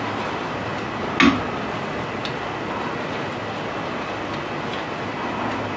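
Blue 9 mm knitting needles clicking against each other as stitches are worked: one sharp click about one and a half seconds in, then a few faint ticks.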